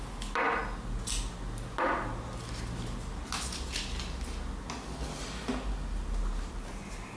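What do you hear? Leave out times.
Federal Power-Shok soft-point rifle cartridges being taken from the box's plastic tray and stood upright one by one on a wooden tabletop.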